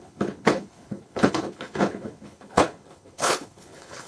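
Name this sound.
printer cover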